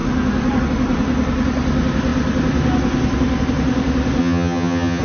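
Honda Click 160 scooter engine running steadily, spinning the rear wheel on its stand with the newly fitted rear disc brake.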